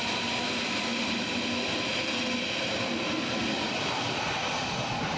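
Berlin S-Bahn class 481 electric multiple unit running past along the station platform. A steady rolling noise of the wheels on the rails, with several steady whining tones from the train on top.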